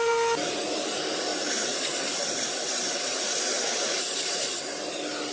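Milling machine spindle whining steadily while a small end mill engraves an aluminium block, with a hiss of cutting over it; about half a second in, the whine jumps to a different pitch.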